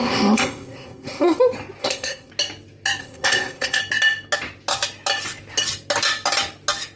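Metal spoon knocking against a stainless steel saucepan, tapping boiled potatoes out onto a metal baking tray: a run of sharp, ringing clinks, about two a second, starting about two seconds in.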